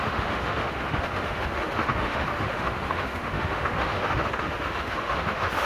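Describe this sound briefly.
A bus travelling at highway speed, heard from an open side window: a steady rush of wind and road noise over the engine's low drone.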